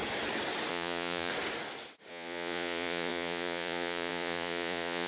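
Shallow stream flowing over rocks, a steady rushing wash of water. It briefly fades out and back in a little over one and a half seconds in.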